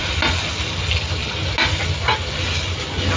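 Butter sizzling in a metal wok as it melts, stirred with a metal spoon that clinks sharply against the pan three times.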